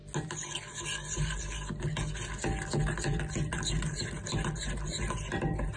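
Spoon stirring a thick tandoori marinade in a glass bowl, with irregular clinks and scrapes of the spoon against the glass, starting about a third of a second in.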